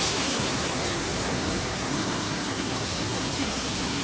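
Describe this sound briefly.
River water rushing over shallow rapids.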